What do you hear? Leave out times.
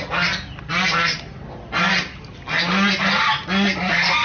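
Geese honking over and over.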